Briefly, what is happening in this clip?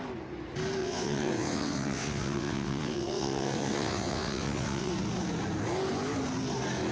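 Dirt super late model race cars' V8 engines running flat out around the track, pitch rising and falling as the cars pass and lift for the turns.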